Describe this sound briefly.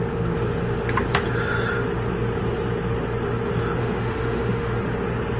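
Steady machine hum.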